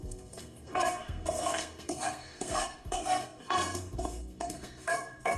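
A spatula scraping and knocking against a frying pan in a string of irregular strokes, scraping cooked vegetables out into a bowl. The pan rings briefly on the last few strokes.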